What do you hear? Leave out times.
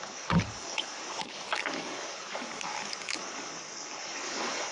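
Small hatchet chopping into a green coconut.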